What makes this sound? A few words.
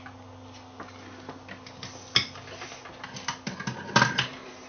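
tools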